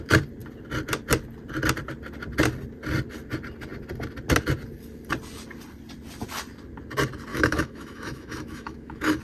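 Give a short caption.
Hand carving tools cutting and scraping into cottonwood bark: irregular short scratches and clicks of the blade.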